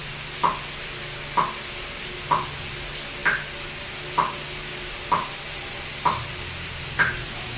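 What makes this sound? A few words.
ticking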